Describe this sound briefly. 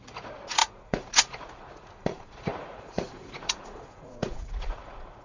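AK-pattern rifle fired semi-automatically.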